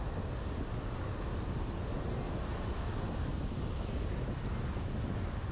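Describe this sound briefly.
Wind buffeting the microphone: a steady, loud, low rumble with no breaks.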